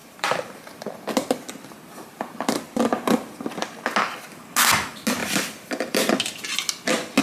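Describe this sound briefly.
Hard plastic lunch-box parts clicking and knocking as the boxes are closed, stacked and lidded.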